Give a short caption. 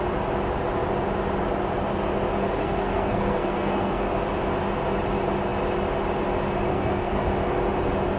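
Steady machinery drone of a ship at sea, a constant hum with several fixed tones that does not change.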